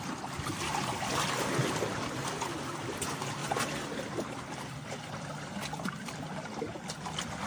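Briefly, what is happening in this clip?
Small sea waves lapping and trickling against the shore rocks.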